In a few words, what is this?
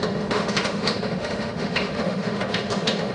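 faucet water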